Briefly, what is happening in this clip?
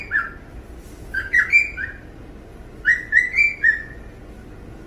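Male cockatiel singing: about a dozen short whistled phrases of quick rising and falling notes, separated by brief pauses.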